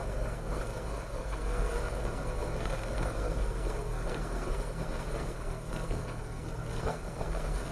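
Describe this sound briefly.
Jeep driving slowly over a rocky gravel trail: a steady low hum of engine and drivetrain.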